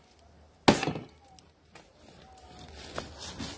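Machete chopping through wild hog ribs on a wooden block: two sharp chops about a second apart, then a rough scraping as the blade saws through the meat and bone from about two seconds in.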